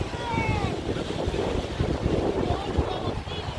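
Wind buffeting the microphone over the wash of surf on a sandy beach, with a few short, falling high-pitched calls near the start and again near the end.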